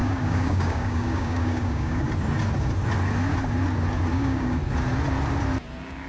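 Off-road race truck's engine heard from inside the cab, running hard under load with its pitch rising and falling as the throttle is worked, over heavy chassis and road noise. Shortly before the end the sound cuts suddenly to a much quieter, more distant vehicle sound.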